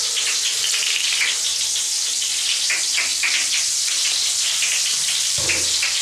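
Donald Duck Knisterspaß crackle-bath granules dissolving in bath water, crackling with a steady sizzling hiss full of small pops.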